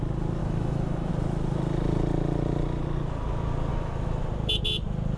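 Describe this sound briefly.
KTM 390 Duke's single-cylinder engine running as the motorcycle is ridden, a steady engine drone.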